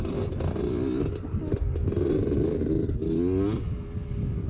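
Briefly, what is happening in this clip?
Dirt bike engines idling on the trail, the revs wavering.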